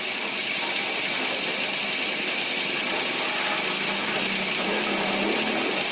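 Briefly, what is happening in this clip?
High-pressure washer running, with a steady high whine over the hiss of its water jet spraying a car.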